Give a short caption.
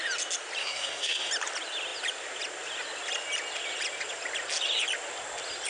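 A flock of budgerigars chattering: a steady stream of short chirps and warbles.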